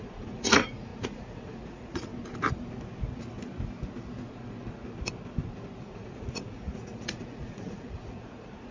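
Light metal clicks and ticks from a steel sculpting pick and small hand tools working around a rubber mold in its metal ring, the loudest click about a second in and a few scattered fainter ones after, over a low steady hum.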